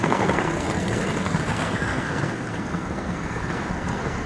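Steady street din of a busy city shopping street: a continuous wash of crowd noise and traffic with no single sound standing out.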